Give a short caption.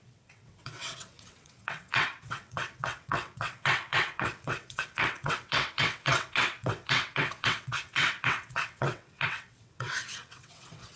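Kitchen knife chopping a firm shower jelly on a wooden cutting board.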